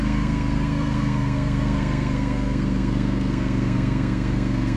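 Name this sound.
ATV engine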